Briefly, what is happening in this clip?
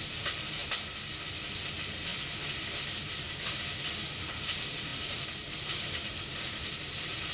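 A steady high hiss.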